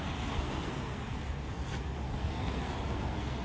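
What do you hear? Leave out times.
Wind rumbling steadily on the microphone, with small waves lapping at the shore of a sandy beach.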